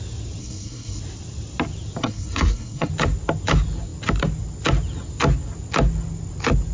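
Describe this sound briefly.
Chef's knife chopping jalapeño peppers on a plastic cutting board. A couple of single knocks come first.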